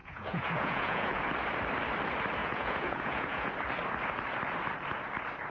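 Studio audience applauding with a little laughter, swelling up within the first half-second and dying away near the end.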